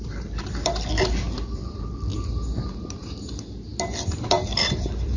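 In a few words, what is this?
spoon and bowl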